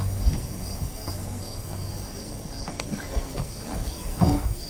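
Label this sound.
insects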